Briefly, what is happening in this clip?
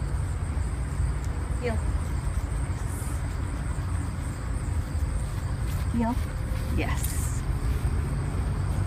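Steady high insect drone over a low rumble of outdoor background noise.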